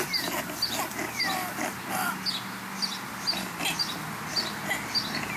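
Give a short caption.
Small birds chirping in repeated short high calls, some sliding downward in pitch, over a faint steady low hum.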